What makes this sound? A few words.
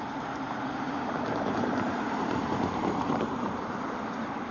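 train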